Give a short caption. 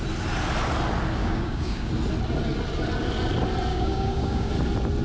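Wind rumbling on the microphone and tyre noise of a fixed-gear bicycle rolling on asphalt, with a car passing close by.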